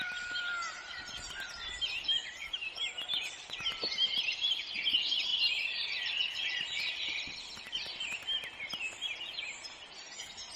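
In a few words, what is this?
birds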